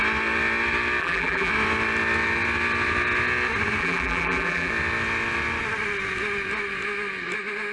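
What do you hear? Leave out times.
Oreca 03-R LMP2 prototype's Nissan V8 heard from inside the cockpit at racing speed.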